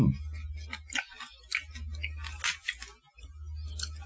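A person crunching tiny hard-shelled chocolate candies, several separate crisp crunches a second or so apart, over a low steady hum. A short falling vocal "mm" at the very start is the loudest sound.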